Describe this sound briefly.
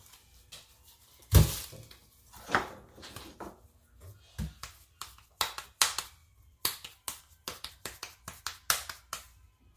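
Cast-iron tortilla press being worked on a ball of masa.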